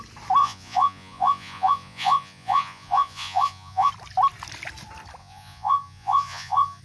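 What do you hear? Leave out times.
Barred rail (tikling) calling.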